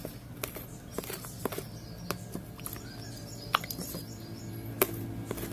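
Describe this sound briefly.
Spoon stirring and folding thick slime in a plastic tub: irregular clicks and wet squelches as it knocks and scrapes against the tub.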